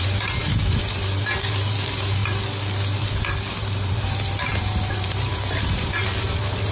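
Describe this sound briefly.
Cubed onion and green bell pepper sizzling in oil in a stainless steel kadai over a high flame, with a metal spatula scraping and clicking against the pan as they are stir-fried.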